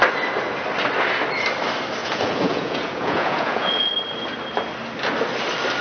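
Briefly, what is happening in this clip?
Demolition of a steel-framed hall by a CAT 340 Next Gen long-front excavator: steady grinding and scraping of metal with frequent clanks and knocks.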